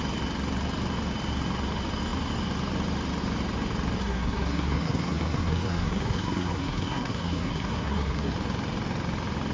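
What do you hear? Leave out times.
Handheld jackhammer hammering steadily.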